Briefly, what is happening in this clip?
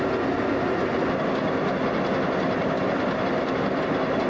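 Paper kitchen-towel printing and folding machine running at speed: a steady mechanical clatter of rollers and gears over a constant hum.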